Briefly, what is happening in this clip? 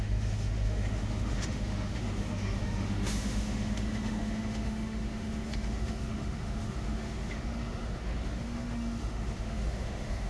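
Semi truck's diesel engine running steadily, heard from inside the cab.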